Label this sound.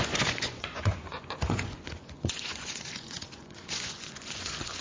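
plastic packaging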